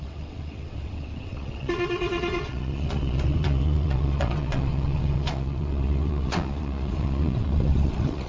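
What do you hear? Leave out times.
Heavy diesel truck engines running steadily under load as a flatbed carrier tows a dump truck that failed to climb the grade.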